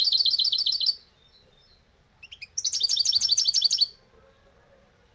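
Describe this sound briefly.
A caged European goldfinch singing.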